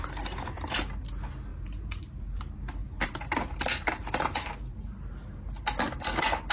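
Batteries being pressed into a plastic toy's battery compartment: bursts of small clicks and taps as each cell knocks against the plastic and snaps onto the spring contacts. The clicks come in three clusters: about half a second in, around the middle, and near the end.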